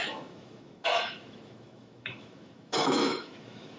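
Kitchen utensils and cookware being handled on a countertop: a clatter about a second in, a small click a little after two seconds, and a louder clatter near the end.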